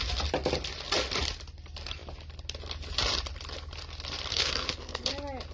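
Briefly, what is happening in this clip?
A plastic food bag crinkling and rustling as it is torn open and meatballs are emptied from it into a slow cooker's crock.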